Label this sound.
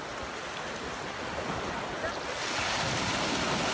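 sea waves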